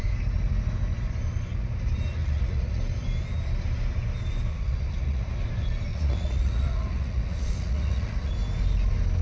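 Steady low rumble of heavy diesel machinery working under load: a Kobelco SK220 crawler excavator pushing against a stuck, loaded truck, with a wheel loader running close by.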